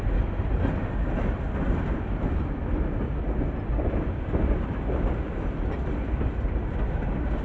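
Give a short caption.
Pan Am Railways freight train: a steady, heavy low rumble.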